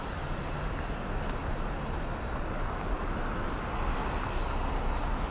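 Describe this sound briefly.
Steady outdoor city noise: a low, even rumble of traffic.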